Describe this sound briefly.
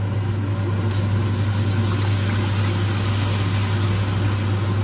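Wire whisk stirring and clinking against a stainless steel pot as milk is poured into a roux for béchamel sauce.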